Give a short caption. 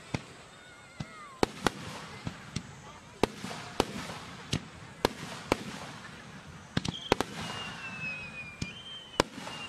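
Aerial fireworks shells bursting.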